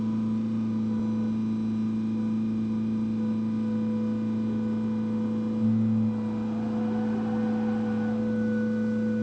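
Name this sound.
excavator engine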